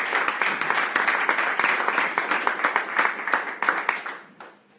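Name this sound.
applause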